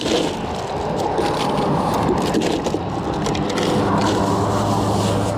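Road traffic: a steady rush of noise with a low engine hum that grows louder from about halfway through as a vehicle approaches. There are a few light plastic knocks near the start as the cooler lid is handled.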